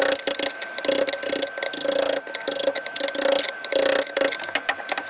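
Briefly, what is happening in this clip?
A hand rasp and a wide chisel scraping and paring cypress wood, mostly in a long run of quick short strokes.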